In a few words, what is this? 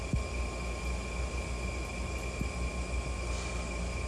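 room tone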